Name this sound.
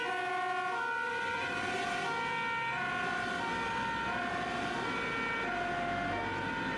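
siren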